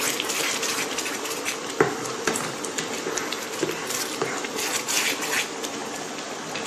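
Wooden spatula stirring thick, bubbling banana-and-jaggery halwa in a nonstick pan: wet squelching and bubbling with scraping and occasional knocks of the spatula against the pan. The mixture is at the stage where it starts to thicken. A faint steady hum runs underneath.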